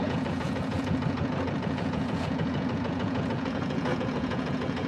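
Small boat's engine running steadily, an even drone that does not change.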